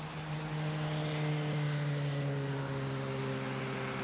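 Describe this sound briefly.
A motor vehicle drives past, its engine hum dropping slightly in pitch.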